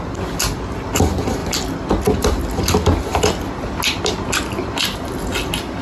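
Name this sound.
chewing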